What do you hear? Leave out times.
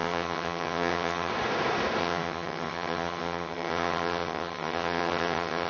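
Steady, loud rush of white water at a river standing wave, the current pouring over and breaking on itself.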